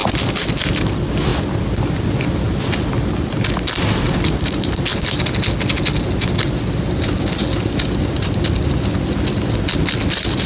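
Richardson's ground squirrel nibbling a raw broccoli floret: faint, quick crisp crunching clicks that come in irregular flurries, the busiest near the end.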